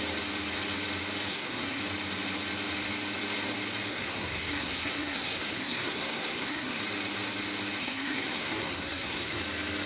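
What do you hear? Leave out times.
Metal lathe running steadily, its tool cutting a 304 stainless steel shaft. The machine hums evenly and the cutting noise stays constant throughout.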